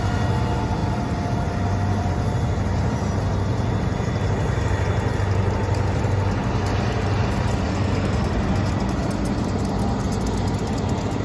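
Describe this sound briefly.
Diesel freight locomotives passing, their engines running with a steady low drone.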